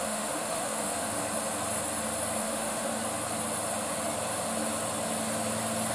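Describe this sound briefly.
Diesel engines of loaded Hino dump trucks pulling up a long grade: a steady drone that grows slowly louder as the lead truck approaches, with a thin high whine over it that strengthens later on.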